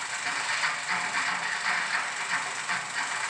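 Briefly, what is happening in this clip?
35mm film projector running: a steady, rapid mechanical clatter with a hiss.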